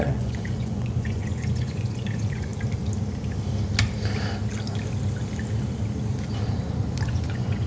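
Hot frying oil dripping and trickling over a dried pork rind held in tweezers, with faint sizzling and many small crackles as the rind puffs up, and a few sharper clicks.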